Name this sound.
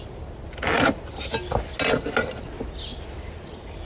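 wood offcuts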